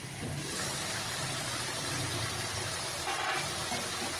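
Vegetables simmering in a little water in a covered wok over a gas flame: a steady low sizzle and hiss. About three and a half seconds in, a short scrape and click as the glass lid is lifted off.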